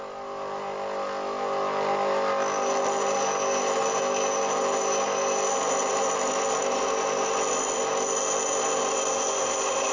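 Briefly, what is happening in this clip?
Bench grinder's stone wheel grinding a metal twist drill bit held by hand.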